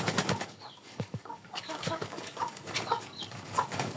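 Domestic hens clucking in short repeated notes, with a chick peeping higher now and then. A brief flurry of wing flapping comes at the start, and a shorter one comes about two seconds in.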